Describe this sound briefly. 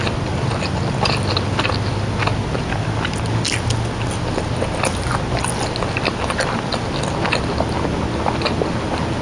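Close-miked chewing of bowtie pasta in tomato sauce, with wet mouth clicks and smacks at irregular intervals.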